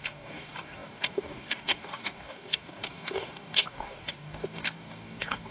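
Close-miked mouth sounds of chewing raw unripe banana: an irregular run of sharp little clicks, about three a second.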